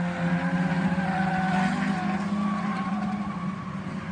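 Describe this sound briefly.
Several Pro Rods race cars' engines running hard round the oval, their pitch rising and falling as they are driven through the bends, with tyres skidding on the tarmac.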